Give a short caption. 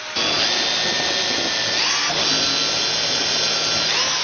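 Cordless drill running in two short bursts at the screw holes of a small brass hinge on a wooden box, its motor whine rising as it spins up each time. Before that, a few light clicks from handling the hardware.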